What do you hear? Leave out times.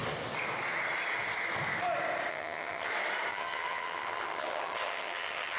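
Table tennis rallies: a celluloid-type ball clicking off the bats and bouncing on the table in quick series of sharp taps, echoing in a large sports hall.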